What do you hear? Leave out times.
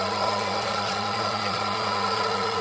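Small benchtop metal lathe running with a steady motor and gear hum while a cutting tool is fed into the spinning metal workpiece.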